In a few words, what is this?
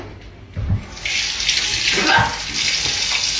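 water tap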